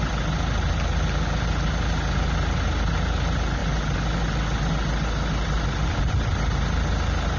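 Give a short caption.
A car engine idling steadily, with a low rumble.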